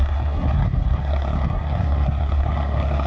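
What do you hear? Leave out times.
Tractor diesel engine running steadily under load while pulling a reversible mouldboard plough through soil.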